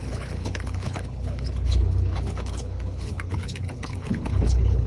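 Wind rumbling on the microphone aboard a fishing boat at sea, swelling about two seconds in and again near the end, with scattered sharp clicks and taps over it.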